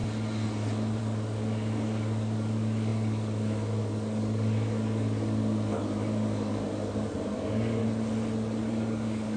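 Steady low mechanical hum with a deep, even droning tone that holds without change.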